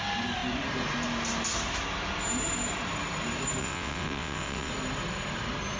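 Rear-loading garbage compactor truck running steadily while stopped, a low mechanical drone with a wavering hum, and a couple of light knocks about one and a half seconds in.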